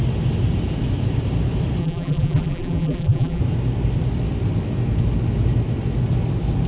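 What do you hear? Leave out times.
Steady cabin drone of a vehicle cruising at highway speed: a low engine hum under the rumble of tyres on wet, slushy pavement.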